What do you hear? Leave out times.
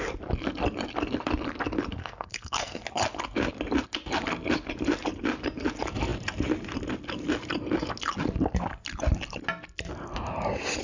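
A person chewing mouthfuls of spicy fried rice, crunching steadily and irregularly.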